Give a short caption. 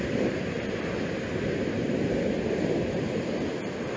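Churning white water of a cruise ship's wake and bow wash rushing alongside, with wind buffeting the microphone.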